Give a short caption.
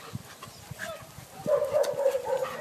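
Dogs playing, whining and whimpering on and off.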